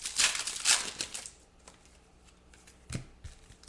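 Trading cards and plastic card holders being handled: rustling and scraping through the first second or so, then quieter, with one soft knock about three seconds in.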